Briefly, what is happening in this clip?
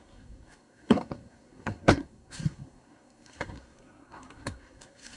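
Handling noises: irregular clicks and knocks as a sound card and cables are set down on an aluminium carrying case.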